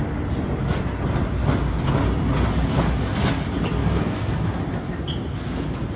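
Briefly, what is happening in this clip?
Diesel locomotive hauling a freight train of tank wagons across a level crossing.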